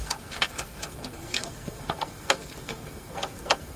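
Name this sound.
clicks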